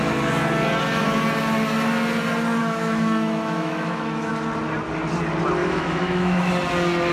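A pack of racing pickup trucks driving past in a close group, several engine notes overlapping and shifting in pitch as the trucks go by one after another.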